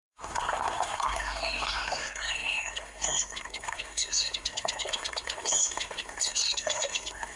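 Wild birds calling in tropical forest, starting after a moment of silence: a chorus of short high chirps and whistles. Loud arched notes come in quick groups about three and a half, four and a half, six and almost six and a half seconds in, with a fast rattling trill between them.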